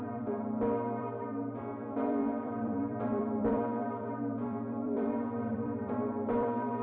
Archive recording of the two beautiful bells of the Amiens cathedral. Recorded into the tower, with an small Edirol R07. It's quite old. The bells are 4,5 and 3,6 tons.
11 April 2011, 11:00